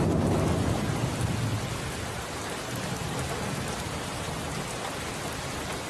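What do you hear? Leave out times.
Steady rain with several rolls of thunder.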